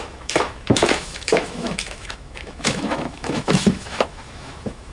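A series of light, irregular knocks and taps on a hard surface, about two a second at first, then sparser, with a cluster of three close together near the end.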